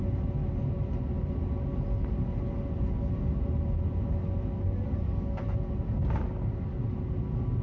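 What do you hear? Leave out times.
Cabin noise of an Airbus A320-family airliner taxiing: the jet engines run at idle with a steady whine over a low rumble.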